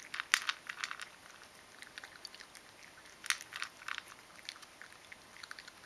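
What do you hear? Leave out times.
Ragdoll cat chewing dry kibble, crunching it in irregular sharp crunches that sometimes come in quick clusters.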